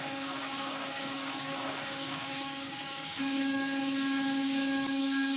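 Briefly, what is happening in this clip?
PrintNC Pro CNC router spindle milling 6061 aluminium plate: a steady high cutting whine over the hiss of the mist coolant nozzle.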